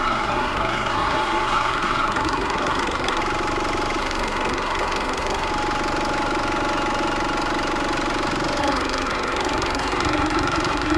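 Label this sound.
bus engine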